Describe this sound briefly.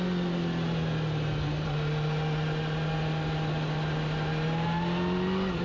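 Suzuki GSX-R 1000's inline-four engine running under the rider's throttle on a winding road: its pitch climbs as it accelerates out of bends and falls back as it rolls off.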